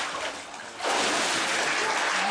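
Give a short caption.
Water splashing in a baptistry as a person is lowered under and lifted out.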